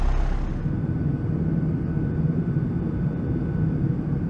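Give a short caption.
Cockpit noise of a Beta Technologies Alia electric aircraft in flight: a steady, loud, deep drone with rushing air.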